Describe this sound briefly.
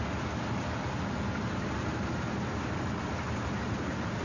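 Motorised rice threshing machine running steadily as bundles of rice stalks are fed into its drum to strip the grain from the straw. A constant loud machine noise with no let-up.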